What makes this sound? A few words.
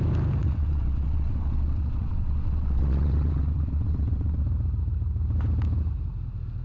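pickup truck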